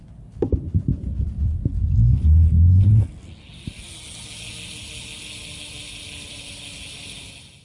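Rear-wheel freehub of a Pinarello Dogma F road bike. First come handling knocks and a low rumble as the lifted wheel is spun up by hand. Then, from about four seconds in, the freehub buzzes steadily as the wheel coasts, fading out just before the end.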